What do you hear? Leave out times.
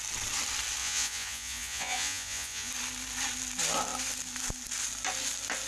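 Omelette sizzling in an aluminium frying pan, with a slotted spatula repeatedly scraping and knocking against the pan.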